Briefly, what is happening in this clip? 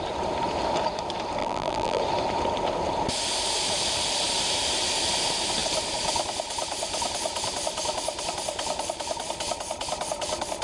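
Ride-on live-steam Pacific (4-6-2) locomotive working.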